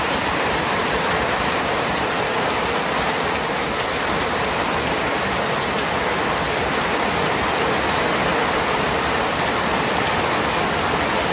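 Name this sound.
rain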